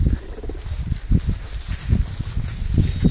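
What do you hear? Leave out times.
Young heifers moving about in a straw-covered pen, their shuffling and scuffing heard as irregular low rumbles and short knocks.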